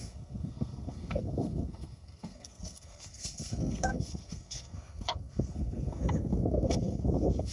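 Irregular clicks, knocks and rustling as a new CV axle is handled and worked into place through the front suspension, with gloved hands and metal parts bumping together.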